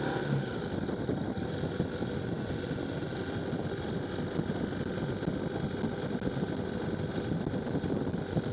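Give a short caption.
A vehicle's engine running steadily under way, mixed with wind and road noise.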